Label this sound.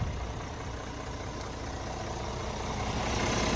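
truck engine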